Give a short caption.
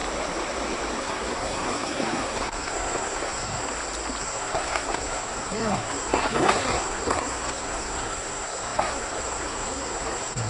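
Shallow river water flowing.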